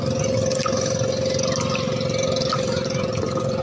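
Low, even rumble of water and wind around a small outrigger boat at sea, with a faint steady hum throughout and a single click about a second in.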